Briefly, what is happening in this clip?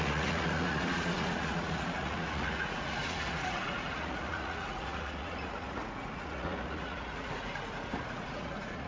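Diesel locomotive engine running loud and steady.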